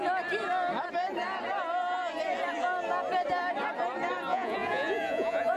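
A group of women singing and calling out together, many voices overlapping, with long held notes and wavering pitches.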